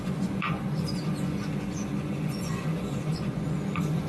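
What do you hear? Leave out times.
Kitchen knife cutting chicken sausage on a cutting board.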